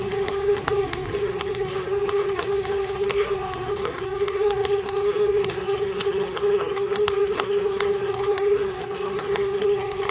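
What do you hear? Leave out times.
Stick (shielded metal arc) welding arc crackling steadily as the electrode burns while a cap bead is run, over a steady high hum.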